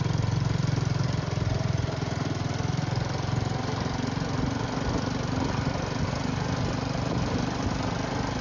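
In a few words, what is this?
engine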